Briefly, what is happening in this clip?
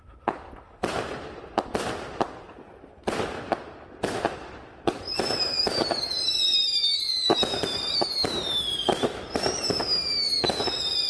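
Multi-shot consumer aerial firework cake firing.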